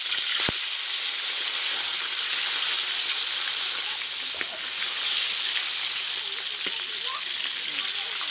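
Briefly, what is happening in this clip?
Whole tilapia sizzling as they shallow-fry in hot oil in a wide metal karahi, a steady high hiss.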